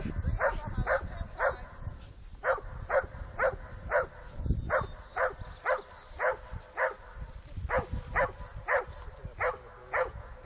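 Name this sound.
dog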